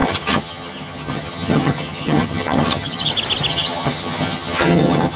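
Scattered clicks and knocks of someone getting into a van, with a bird's quick descending twitter in the middle, then a heavy van door thud near the end.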